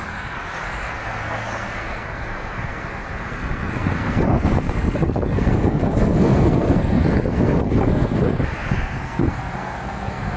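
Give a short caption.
Road traffic on a bridge.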